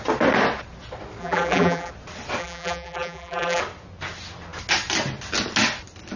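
Cardboard shipping box being unpacked by hand: packing paper and cardboard rustling, with several sharp knocks and scrapes as items are lifted out and handled.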